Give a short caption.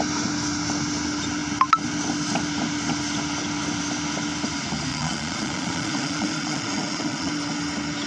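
Diesel engines of hydraulic crawler excavators running at work: a steady machine drone with a constant low hum.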